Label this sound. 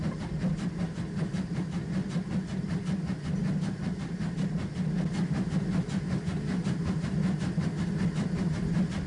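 steam train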